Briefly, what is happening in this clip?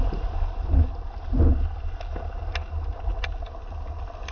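Underwater sound picked up by a camera in a waterproof housing during a night dive: a muffled low rumble with irregular knocks and thuds. Three brief dropouts occur where the clips are cut.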